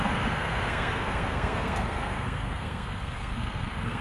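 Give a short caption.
Road traffic at a signalled intersection: cars passing and pulling away, their engines rising in pitch as they accelerate, over a steady hiss of tyres on the road.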